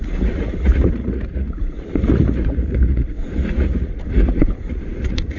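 Wind buffeting the microphone at sea, with waves and water moving around a small outrigger boat. The noise surges and eases unevenly about once a second.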